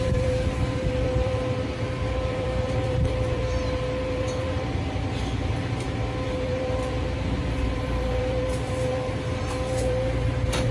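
Steady mechanical hum of room machinery, with a constant tone over a low rumble. Near the end come a couple of brief rustles as a cat paws at a tinsel wand toy.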